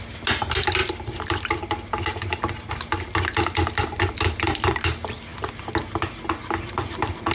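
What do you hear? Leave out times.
Egg-and-flour batter being stirred in a stainless steel bowl, the utensil clicking and scraping rapidly against the metal. A faster, denser stretch of mixing comes later on.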